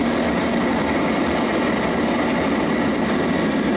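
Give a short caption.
Small propeller plane's engine and propeller running steadily, heard from inside the cabin, with a thin, steady high whine above the noise.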